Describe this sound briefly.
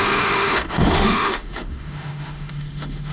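Bosch cordless drill boring small pilot holes through a fibreglass bumper.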